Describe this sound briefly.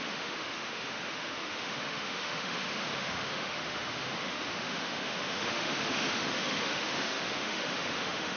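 Sea surf breaking and washing over jagged rocks.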